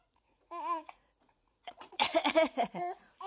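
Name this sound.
baby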